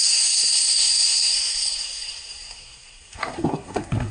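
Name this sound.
tire deflating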